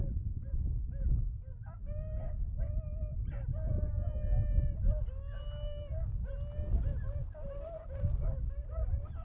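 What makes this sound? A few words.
beagle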